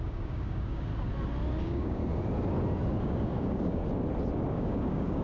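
Kawasaki GTR 1400 motorcycle's inline-four engine running while riding, with wind noise on the microphone; its pitch rises briefly about a second in.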